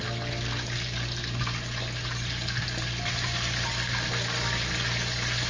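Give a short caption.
Karaage chicken pieces deep-frying in hot oil in an enameled cast-iron Dutch oven: a steady sizzling hiss of bubbling oil.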